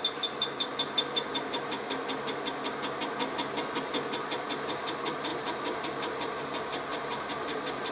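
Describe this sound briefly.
Bridgeport milling machine running a boring head, its boring bar plunge-cutting a valve relief pocket into a Predator 212 Hemi aluminium piston.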